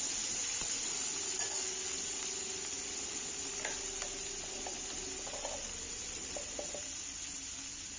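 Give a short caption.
Boiled chickpeas with a tempering sizzling in a stainless steel pan while a perforated steel spatula stirs them.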